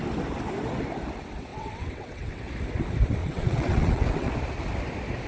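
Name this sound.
ocean waves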